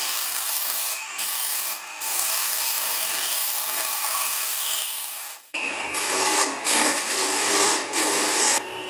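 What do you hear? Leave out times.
A hand turning chisel cutting a spinning oak handle on a small wood lathe: a steady scraping hiss over the lathe motor's low hum.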